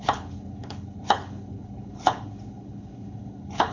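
Small kitchen knife slicing a small potato on a cutting board: four sharp knocks of the blade hitting the board, about one a second.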